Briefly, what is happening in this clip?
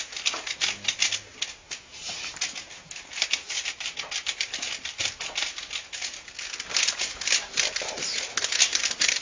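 Rubik's cube being turned rapidly by hand: dense, irregular clicking and clattering of the plastic layers, in quick flurries with short pauses.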